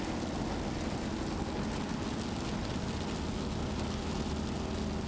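Cabin noise of a Kia Bongo 3 camper van driving on a wet road in heavy rain and strong wind: a steady loud rush of rain, wind and tyre spray over the low hum of the engine.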